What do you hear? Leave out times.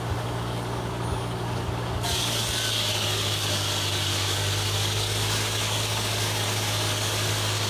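Farmall M tractor's four-cylinder engine running steadily while driving a Belsaw circular sawmill.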